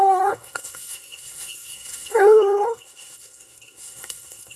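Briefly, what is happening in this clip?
Grand Basset Bleu hound baying.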